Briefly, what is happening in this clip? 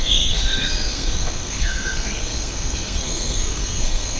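Scattered short bird chirps and whistled calls, a few sweeping down in pitch, over a steady high insect drone.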